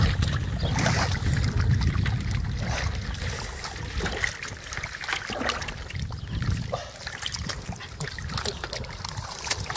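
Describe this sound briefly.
Shallow muddy water splashing and sloshing as a plastic basket is scooped through it and a person wades, with trickling and dripping between scoops.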